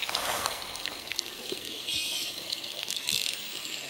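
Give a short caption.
Bottlenose dolphins underwater: a steady watery hiss with scattered sharp clicks, typical of dolphins foraging by echolocation.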